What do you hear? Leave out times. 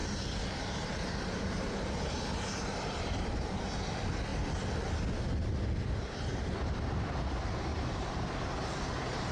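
Westland Sea King helicopter's twin turboshaft engines and main and tail rotors running at high power as it hovers low. The noise is loud and steady.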